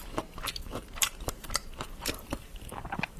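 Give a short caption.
Close-miked biting and chewing of whole marinated prawns in their shells: a dense stream of crunching and crackling clicks.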